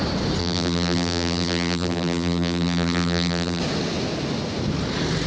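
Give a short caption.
Road traffic passing over the bridge: a steady rumbling noise with no single vehicle standing out.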